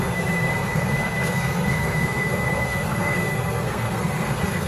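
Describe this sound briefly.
Meat washing machine running: water churning and splashing hard in its stainless-steel tank over the steady hum of the machine's pump.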